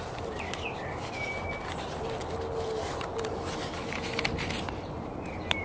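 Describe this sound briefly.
Old book pages being folded by hand, with light paper clicks and rustles. Small birds chirp a few times, and a faint low hum comes and goes.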